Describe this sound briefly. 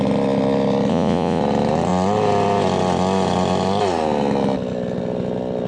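Chinese-made gas chainsaw running throughout, revving up in repeated swells while it cuts through a tree limb.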